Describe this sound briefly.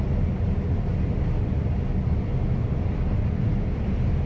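John Deere combine harvester running, heard from inside its cab: a loud, steady low drone of engine and machinery.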